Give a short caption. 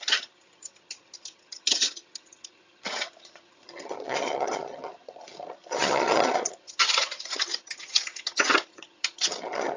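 A small plastic parts bag crinkling as it is cut open and handled, with light clicks and clinks of small metal sewing-machine presser-foot parts being set down on a cutting mat.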